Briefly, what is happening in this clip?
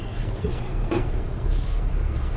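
Marker writing on a whiteboard: faint scratching and squeaking of the tip as words are written out.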